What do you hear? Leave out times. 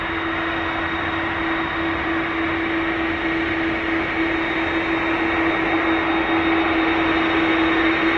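Airbus A330-300's twin turbofan engines at low taxi power: a steady jet hum with a high whine, growing louder as the airliner taxis toward the listener.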